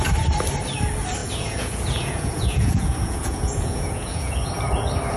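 Small birds chirping, a string of quick chirps that slide down in pitch, over a low rumble.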